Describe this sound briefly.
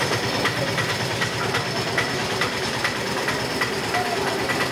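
Hot oil in a large iron kadai sizzling and crackling steadily as onion pakoda batter deep-fries.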